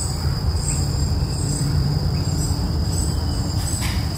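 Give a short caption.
Crickets trilling in a steady, continuous high drone.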